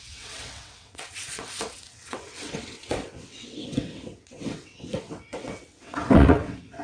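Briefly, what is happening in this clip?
Mop working over a tiled floor and pushed into the gaps under the laundry appliances: soft scraping and swishing with scattered light knocks.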